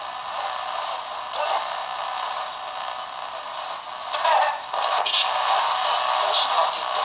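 Ghost box, an AM radio modified to scan continuously across the stations, hissing and crackling through a small portable speaker, with short louder bursts as it sweeps past stations.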